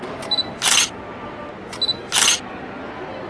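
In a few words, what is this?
camera shutter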